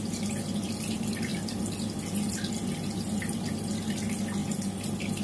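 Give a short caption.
Reef aquarium water circulation: steady, faint trickling and dripping water with a low steady hum underneath.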